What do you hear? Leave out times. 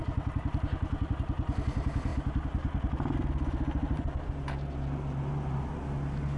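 Motorcycle engine running steadily on the move.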